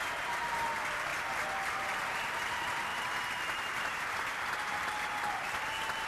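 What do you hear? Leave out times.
Theatre audience applauding at length, steady dense clapping, with a few long, steady high-pitched tones held over it.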